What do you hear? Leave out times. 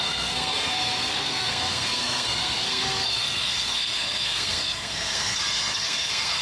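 Angle grinder grinding into a steel motorcycle frame tube, a steady metal-on-abrasive-disc grinding noise. The motor's high whine dips and recovers several times as the disc is pressed into the steel.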